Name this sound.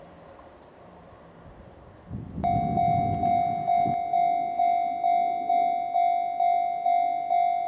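level crossing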